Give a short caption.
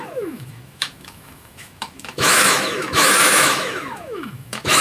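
Dyson V7 cordless vacuum's motor.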